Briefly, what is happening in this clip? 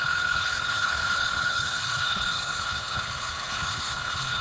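Avro Vulcan XM655's Rolls-Royce Olympus 301 turbojets running on the ground: a steady, loud roar with a high whine on top.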